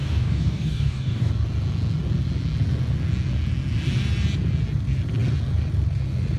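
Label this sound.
motorcycle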